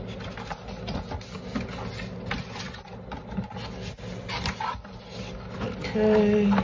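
Cardboard box being opened by hand: flaps pulled back and the packed contents handled, giving irregular scraping, rubbing and light knocks of cardboard.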